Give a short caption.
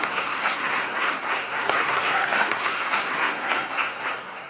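A large audience applauding, many hands clapping together.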